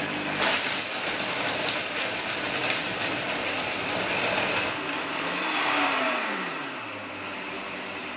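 Optimum 9900 high-speed blender running at full power, blending ice, frozen banana and coconut water into a smoothie. Near the end the motor's pitch falls and it gets quieter as it winds down.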